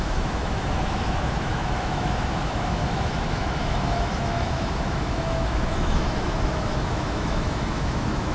concrete grey (recycling) water basin with agitator
sonic exploration of areas affected by the planned federal motorway a100, berlin.
january 2014
Deutschland, European Union, 9 January 2014